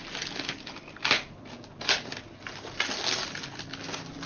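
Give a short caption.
Thin black plastic bag wrapping crinkling and crackling in irregular bursts as it is torn open and pulled off a cardboard box.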